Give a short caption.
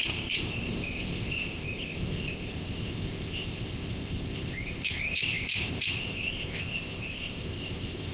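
A steady, high insect chorus.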